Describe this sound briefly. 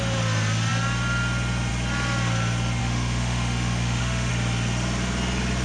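Diesel engine of a compact loader or tractor running steadily at work.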